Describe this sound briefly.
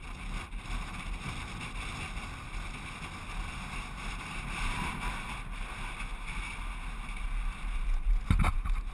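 A downhill mountain bike rides fast over a dirt trail, heard from a camera mounted on the rider. Steady wind rush and tyre noise run underneath, with the bike clattering and several sharp knocks as it hits bumps.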